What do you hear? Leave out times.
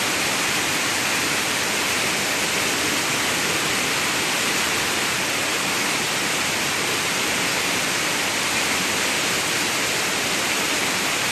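A river in flood rushing through rapids and around submerged tree trunks: a steady, unbroken rush of churning whitewater.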